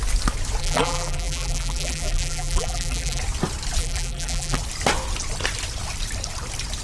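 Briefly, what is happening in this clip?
Tennis racquet, a Yonex VCORE Tour G, striking groundstrokes.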